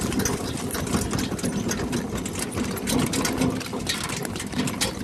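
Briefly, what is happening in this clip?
Pony cart rolling over a rough grass and dirt track: a steady low rumble from the wheels with a dense, irregular clicking rattle from the cart.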